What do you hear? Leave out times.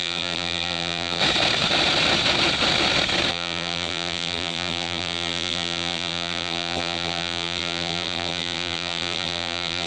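Motorcycle engine running at road speed with steady wind and road noise, heard from a camera mounted on the bike; the loudness swells and eases a little now and then.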